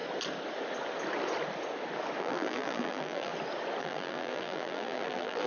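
Steady rush of a fast-flowing river current, with one sharp click about half a second in.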